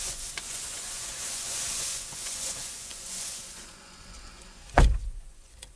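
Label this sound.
hay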